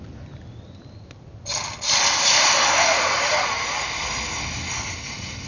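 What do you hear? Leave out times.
Water poured from a stainless steel bottle into a stainless steel camping pot.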